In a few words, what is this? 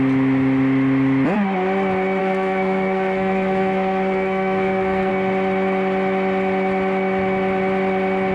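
welder engine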